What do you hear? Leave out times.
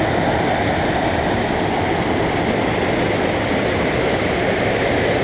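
Steady rush of a fast mountain stream cascading white over boulders and logs.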